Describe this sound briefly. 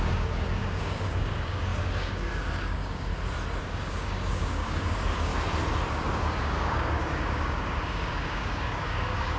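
Steady low rumble with a broad hiss: outdoor background noise.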